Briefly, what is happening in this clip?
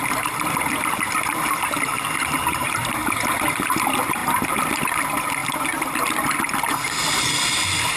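Underwater sound of a scuba diver's exhaled bubbles gurgling and crackling past the camera housing.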